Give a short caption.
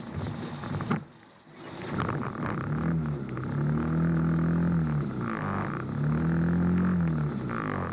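Motor vehicle engines running in stopped traffic.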